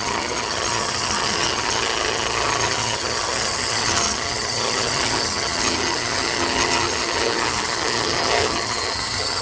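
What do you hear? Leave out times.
Bosch GSA 10.8 V cordless reciprocating saw cutting steadily through oak, its motor running without a break as the blade saws back and forth. The saw vibrates heavily in the cut.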